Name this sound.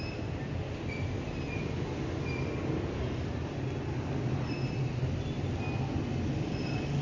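background rumble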